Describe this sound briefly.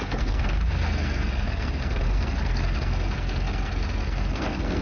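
An engine running steadily with a deep low rumble.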